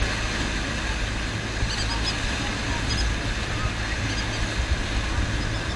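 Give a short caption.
Small motorboat under way: a steady low drone of its motor mixed with rushing water and wind.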